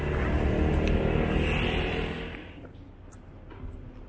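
A motorbike engine running close by, then falling away about two and a half seconds in, leaving quieter street noise with a few small clicks.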